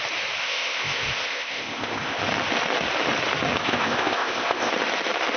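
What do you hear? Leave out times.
Heavy rain pouring steadily.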